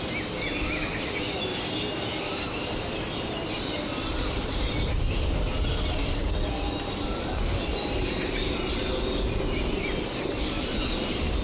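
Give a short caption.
Outdoor woodland ambience: many small birds chirping over a steady background hiss.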